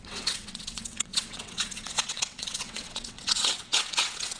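Foil wrapper of a hockey trading-card pack crinkling and tearing as it is opened by hand: a rapid, irregular run of crackles, densest and loudest near the end.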